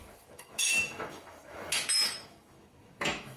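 Metal faucet mounting hardware clinking against the stainless faucet body as it is handled: a few sharp clinks about a second apart, some ringing briefly.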